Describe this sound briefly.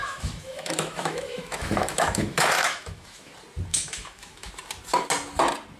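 Aluminium drink cans knocking and clinking against Lego bricks as a Lego vending machine is refilled by hand: a string of irregular clicks and clatters.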